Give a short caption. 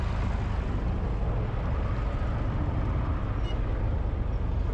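A 1962 Massey Ferguson 35's 2.5-litre three-cylinder diesel engine running steadily as the tractor pulls a two-furrow mounted plough.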